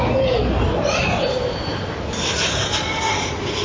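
Busy street background with faint chatter of passers-by, quieter than the nearby talk, and a brief patch of higher crackly noise about two and a half seconds in.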